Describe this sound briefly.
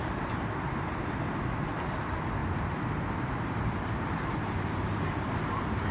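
Low, steady rumble of CT-114 Tutor jets flying a formation display, heard from afar over city background noise.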